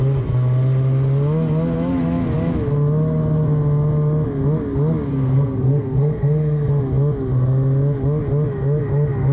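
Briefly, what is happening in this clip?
Ski-Doo snowmobile engine running under throttle.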